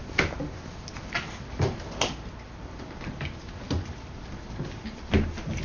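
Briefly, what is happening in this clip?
Scattered light knocks and scuffles, about eight in all, from a litter of four-week-old Golden Retriever puppies wrestling and clambering over one another in their pen.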